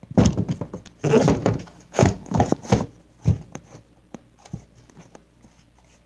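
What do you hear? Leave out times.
Close handling noise.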